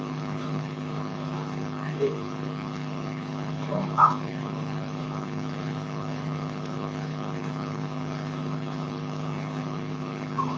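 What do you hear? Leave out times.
Steady electrical mains hum picked up by the recording, several steady tones stacked together. A few faint, brief sounds rise above it.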